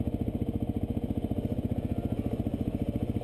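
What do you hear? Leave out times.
Quad bike engine running hard, heard close up from a camera mounted on the machine, its engine speed rising and falling as the rider works the throttle.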